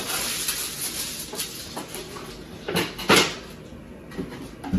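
Cardboard box and packaging being handled: scattered knocks and rustles, the loudest a pair of knocks near the middle and a dull thump near the end.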